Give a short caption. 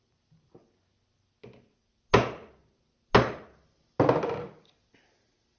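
A ball peen hammer striking an 11 mm quarter-drive socket used as a drift, driving a steering-shaft U-joint needle-bearing cup deeper into its yoke. A couple of light taps come first.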